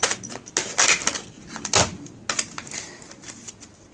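A deck of tarot cards shuffled by hand: a run of quick, irregular clicks and snaps, loudest in the first two seconds and thinning out near the end.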